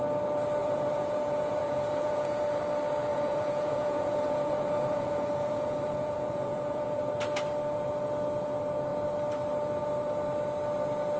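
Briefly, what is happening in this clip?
Steady electrical hum with a few held tones from parked electric trains standing powered up with their lights on, their onboard electrical equipment running.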